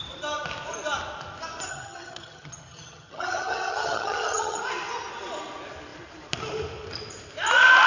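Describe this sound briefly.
Indoor futsal play in a sports hall: players shouting and calling to each other, with a couple of sharp ball strikes.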